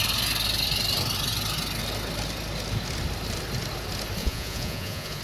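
16mm-scale live steam locomotive running past on a garden railway with a steady hiss of steam, fading slowly as it moves away, and a single light knock near the end.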